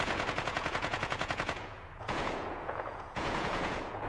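Automatic gunfire from a mobile shooting game: one fast burst of rapid shots lasting about a second and a half, then two separate blasts that each trail off in an echo.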